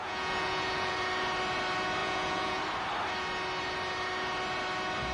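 Ice hockey goal horn sounding one long, loud, steady blast made of several tones at once, starting abruptly; it signals a goal scored.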